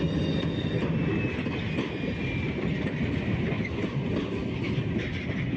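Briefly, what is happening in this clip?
A diesel freight locomotive approaching and passing close by, its engine growing steadily louder, with a high squeal from the wheels on the rails near its loudest.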